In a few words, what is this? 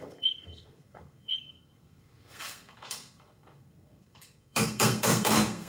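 wheel balancer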